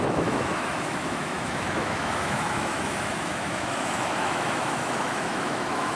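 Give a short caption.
Traffic passing on a wet road: a dump truck and cars going by with a steady hiss of tyres on wet asphalt.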